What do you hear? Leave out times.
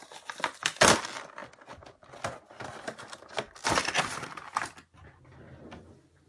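Toy-figure packaging, a stiff clear plastic tray and a cardboard box, being pulled and torn open by hand.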